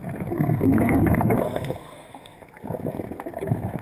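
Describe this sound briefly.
Underwater sound picked up by a camera in a waterproof housing.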